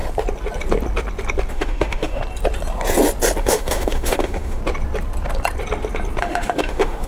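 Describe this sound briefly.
Close-up eating sounds of spicy noodles: wet chewing and slurping with many small clicks, and a wooden spoon scraping a ceramic bowl.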